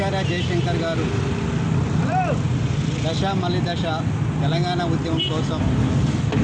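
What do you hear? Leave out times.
Road traffic on a highway: trucks and other vehicles pass with a steady engine rumble and tyre noise, and faint voices sound in the background.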